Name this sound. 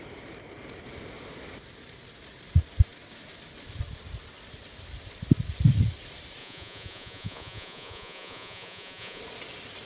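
footsteps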